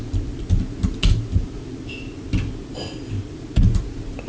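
A few scattered keystrokes on a computer keyboard, the loudest a little under four seconds in, over a steady low hum.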